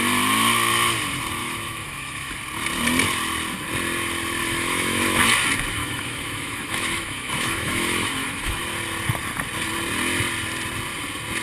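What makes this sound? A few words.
motorcycle engine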